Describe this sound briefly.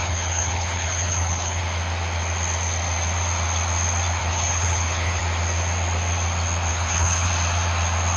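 Diesel engines of a John Deere 6930 and a New Holland TS135 tractor running steadily under load while pulling ploughs.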